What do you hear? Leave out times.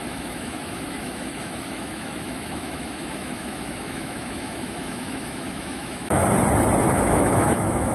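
Narada Falls, a tall waterfall, rushing steadily.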